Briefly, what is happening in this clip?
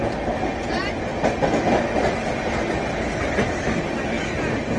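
Passenger express train pulling out and gathering speed, heard from an open coach door: a steady running noise with the wheels clattering over rail joints and points.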